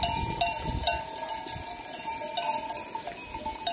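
Many bells on a flock of sheep clinking irregularly, with a steady ringing note underneath; a low rumble dies away about a second in.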